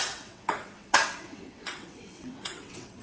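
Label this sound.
click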